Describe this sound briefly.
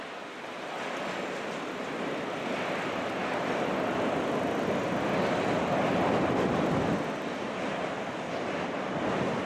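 NS electric passenger trains rolling over a steel railway bridge.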